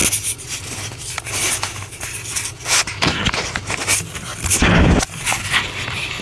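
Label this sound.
handling noise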